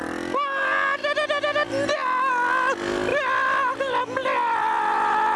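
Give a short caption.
Motorcycle engine heard from the rider's seat while riding, its pitch rising and dropping in steps as it accelerates and shifts.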